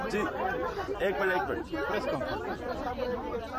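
Several people talking over one another, their voices overlapping into indistinct chatter.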